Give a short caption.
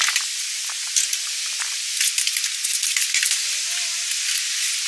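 Scattered clicks, clinks and short rattles of a portable car fridge and its tie-down straps being handled and unstrapped, sounding thin with the bass cut away.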